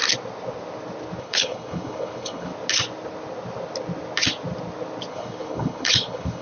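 Glossy football trading cards being flipped through by hand, each card slid off the stack with a short, crisp snap, five times at roughly one-and-a-half-second intervals.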